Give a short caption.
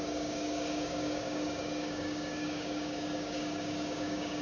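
CNC double-head tube end boring and chamfering machine running with a steady hum.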